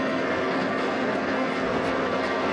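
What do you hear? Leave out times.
Paper kitchen-towel printing and folding machine running at speed: a steady mechanical clatter of rollers and gears over a constant hum.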